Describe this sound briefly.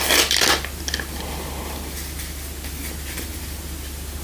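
Tissue paper crinkling and rustling as hands unfold and push it aside inside a wooden cigar box. It comes in two spells.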